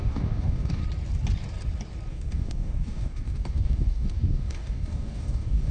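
Wind buffeting the microphone outdoors, a heavy, unsteady low rumble, with a few faint ticks over it.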